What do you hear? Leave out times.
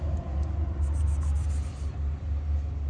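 Wind buffeting the microphone: a steady, loud low rumble that wavers in strength.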